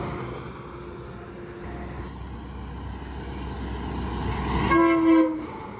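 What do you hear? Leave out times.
Air train horns on passing semi trucks, sounded in separate chord blasts as one truck after another goes by.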